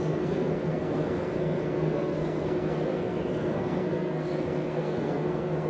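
Steady background hum of a large hall with a constant low drone, unchanging throughout, with no distinct knocks or clanks.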